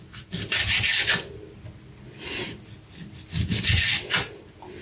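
Kitchen knife slicing squid into calamari pieces on a cutting board: a few short rasping strokes through the flesh onto the board, the loudest about four seconds in.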